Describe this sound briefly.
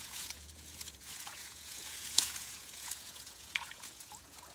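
Water trickling and sloshing around an African elephant standing in the shallows right beside the canoe.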